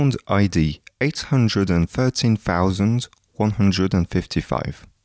Speech > Solo speech
Saying the sound ID of this sound. Used a Shure Sm57 and A2WS windshield. And a Tascam FR-AV2 Applied a compressor and limiter.